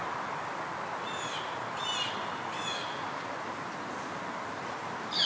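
Red-vented bulbul calls: three short chirps in quick succession about one and a half seconds in, then a single louder call near the end, over a faint steady hiss of background noise.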